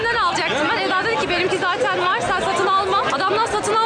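Crowd chatter: many people talking over one another at once, steady throughout.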